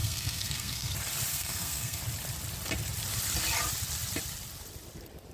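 Food sizzling in hot oil in a large cooking pan, with two sharp clicks, about two and a half seconds in and again a second and a half later; the sizzle dies down over the last two seconds.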